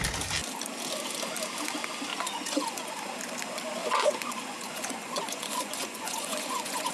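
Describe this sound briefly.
Scattered light clicks and taps, like small objects being handled.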